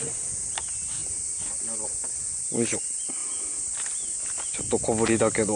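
A steady, high-pitched chorus of insects running throughout, with a man's drawn-out excited "ooh" exclamations over it about two and a half seconds in and again near the end.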